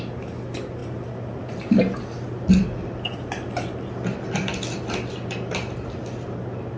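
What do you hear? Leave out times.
Small plastic clicks, taps and soft rustles as baby macaques handle a little blue plastic cup and scuffle on a fluffy rug.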